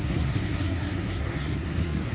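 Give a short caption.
Parakeets calling.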